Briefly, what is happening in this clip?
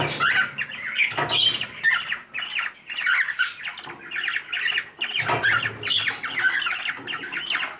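A flock of cockatiels chattering and chirping without pause.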